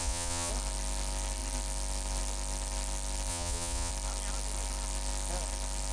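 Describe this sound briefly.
Steady electrical mains hum from the sound system, a deep drone with a buzz of evenly spaced tones above it, unchanging throughout.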